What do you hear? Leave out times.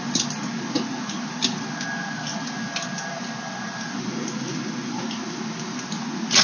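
Pickup truck running at low speed, heard from inside the cab: a steady low engine and road rumble with scattered sharp clicks and rattles.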